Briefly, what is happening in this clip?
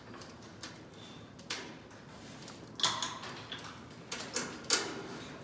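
Backpack sprayer and tether chains in a cattle stall: scattered clicks and metallic knocks.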